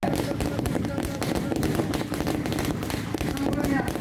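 A string of firecrackers going off in rapid succession: many sharp bangs a second, running on without a break.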